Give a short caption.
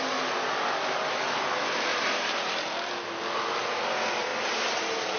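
A pack of hobby stock race cars running laps on a dirt oval, several engines overlapping, their pitch rising and falling as the cars pass and pull away.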